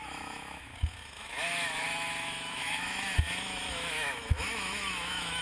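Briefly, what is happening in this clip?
Dirt bike engine running as the bike rides over a rough grass track, its pitch rising and falling as it revs up and down.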